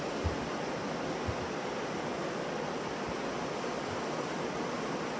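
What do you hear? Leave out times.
Ocean surf breaking and washing on a beach: a steady, even wash of noise with little rise and fall.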